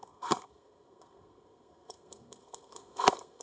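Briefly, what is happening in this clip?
M4-style airsoft rifle firing single shots: about fifteen sharp cracks at irregular intervals.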